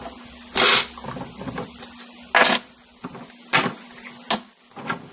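Casino chips clacking together as they are picked up and stacked by hand: four sharp clacks spaced about a second apart, with a few fainter ticks near the end.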